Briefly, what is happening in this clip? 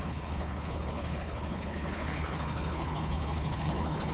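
Hino hooklift truck's diesel engine running steadily as its hydraulic hook arm moves over a dumpster overloaded with dirt, far too heavy for the truck to lift.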